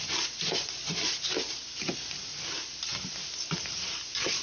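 Uncooked rice being toasted in oil in a large pot and stirred with a spoon: scraping strokes about twice a second, with a short lull midway, over a faint sizzle.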